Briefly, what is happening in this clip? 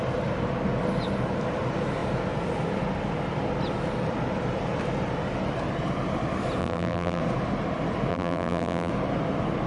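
Steady low drone of the diesel engines of a container ship and its escort harbour tug, with water churning in the tug's wake.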